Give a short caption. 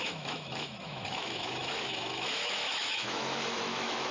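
Max-D monster truck's supercharged V8 engine revving up and down in quick rising and falling sweeps.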